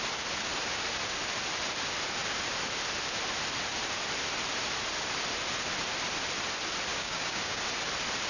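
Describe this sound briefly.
Steady, unchanging hiss of static on an analog TV channel's audio, with no program sound or test tone: the dead air of the channel after its sign-off.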